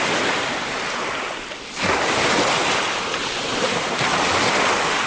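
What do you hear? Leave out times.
Small ocean waves breaking and washing up a sandy beach.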